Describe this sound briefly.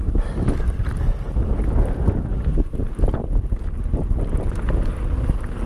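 A mountain bike descending a dirt trail at speed: wind rushing over the microphone, tyres rolling over packed dirt, and frequent rattles and knocks from the bike over bumps.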